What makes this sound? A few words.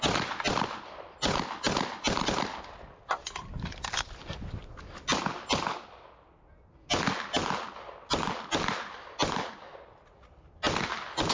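pistol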